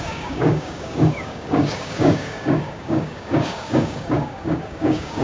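Steam locomotive chuffing as it pulls out, each exhaust beat a low thump with a burst of steam hiss, the beats picking up pace from about two to nearly three a second.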